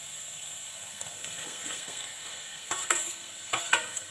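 Fried potato and cauliflower pieces go into a kadhai of hot masala, the oil frying with a steady hiss. A metal spatula then clanks and scrapes against the metal kadhai several times, about two and a half seconds in and again a second later.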